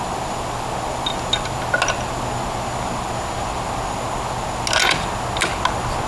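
Light clicks of a bolt-action .308 rifle and cartridges being handled between shots: a few single clicks about a second and two seconds in, a quick cluster of clicks about five seconds in, then two more single clicks, over a faint steady hum.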